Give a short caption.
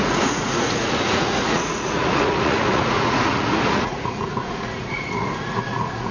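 Heavy city road traffic.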